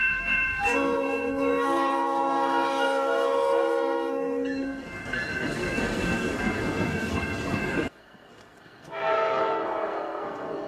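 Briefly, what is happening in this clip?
South Shore Freight EMD diesel locomotives, non-turbocharged 16-cylinder two-stroke engines, passing close by with a heavy engine rumble and wheel noise on the rails.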